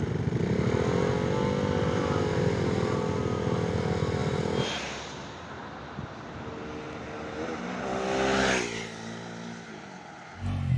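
Motorcycle engines in a run of short cuts: one engine holds a steady note for the first few seconds, then after a cut a quieter engine sound rises and falls as a bike goes past around eight to nine seconds in. Near the end a loud low swelling sound comes in.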